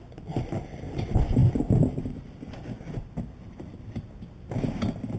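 Rear seat backrest being set back in place: two dull thumps about a second and a half and one and a half seconds in, then light rustling and small clicks as the seat belt buckles are worked through the leather seat.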